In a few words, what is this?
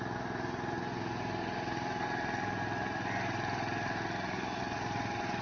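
power tiller engine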